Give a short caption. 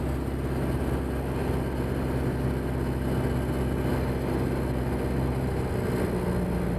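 Van's RV-4 light aircraft's piston engine and propeller droning steadily in flight, heard from inside the cockpit with air rushing past.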